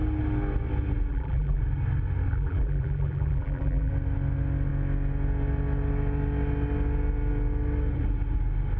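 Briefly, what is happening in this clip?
Nissan Skyline GT-R (KPGC10) S20 twin-cam straight-six under hard acceleration, heard from inside the cabin on a racing lap. It is loud, and its pitch climbs through long pulls.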